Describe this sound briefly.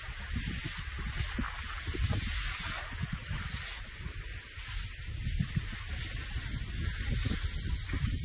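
Wind buffeting the microphone while skiing downhill, under a steady hiss and scrape of skis sliding on groomed snow that swells a couple of times.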